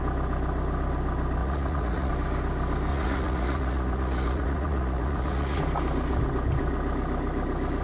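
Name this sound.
train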